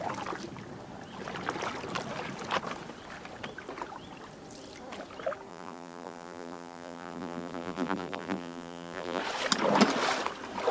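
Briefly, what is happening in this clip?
A canoe being paddled through calm, shallow water: paddle strokes dip and drip irregularly.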